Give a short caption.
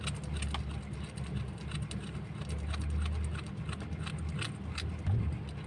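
Kitten giving two angry growling cries while guarding a piece of chicken in its mouth: the first long and falling.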